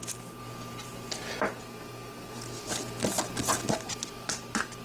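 A trading card being sleeved and put into a rigid plastic top-loader: light plastic rustles and a run of small clicks and taps, thickest about three to four seconds in.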